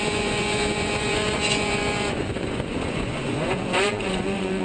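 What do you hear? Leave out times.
Honda K20Z1 2.0-litre four-cylinder engine in a 1999 Civic race car, heard from inside the cabin under hard acceleration on track.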